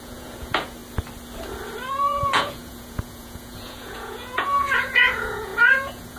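Domestic cat meowing with a stuffed toy dog held in its mouth: a short call about two seconds in, then a longer, wavering call from about four and a half seconds.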